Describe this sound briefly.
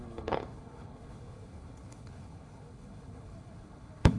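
Aerial firework shells.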